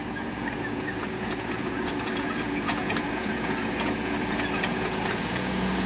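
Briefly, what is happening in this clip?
Kubota KH-027 mini excavator's diesel engine running while it works, its note stepping up and down.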